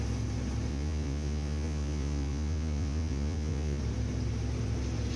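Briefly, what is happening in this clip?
New Holland TR88 combine running through corn, heard from inside its cab.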